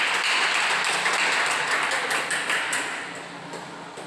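Hand clapping, a quick even patter of claps about five a second, fading and dying away about three seconds in.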